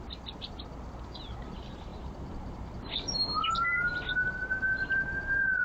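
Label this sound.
siren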